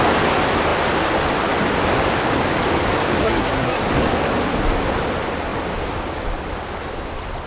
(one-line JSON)
{"title": "Beigan Township, Matsu Islands - the waves", "date": "2014-10-13 14:54:00", "description": "Sound of the waves, Small port, Pat tide dock\nZoom H6 +Rode NT4", "latitude": "26.20", "longitude": "119.97", "altitude": "14", "timezone": "Asia/Taipei"}